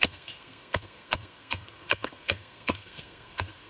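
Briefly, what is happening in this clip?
Hatchet chopping a wooden stick against a log to sharpen it to a point.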